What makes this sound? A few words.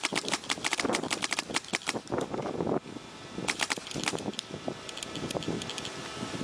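paintball marker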